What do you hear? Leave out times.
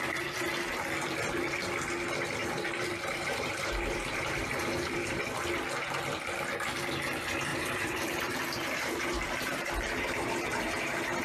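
Hot water running steadily from a bath tap into a filling bathtub, an even splashing rush.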